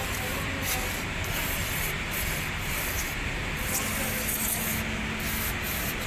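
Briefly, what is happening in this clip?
Aerosol contact cleaner sprayed through a thin straw onto the gearbox's shift solenoids in many short hissing bursts, over a steady background noise.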